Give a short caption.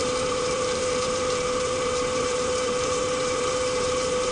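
Chicken wings deep-frying in hot oil, a steady sizzle, under a constant hum with one clear steady tone.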